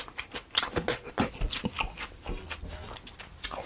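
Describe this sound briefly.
Raw cucumber being bitten and chewed close to the microphone.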